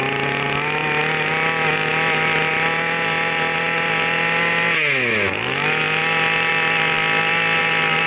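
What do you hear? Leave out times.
Small two-stroke brush cutter engine, a Genos BK2750 27cc, started up and running.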